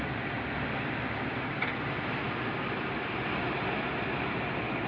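Tractor-driven Mayur thresher threshing isabgol (psyllium): a loud, steady, even mechanical din of the running machine.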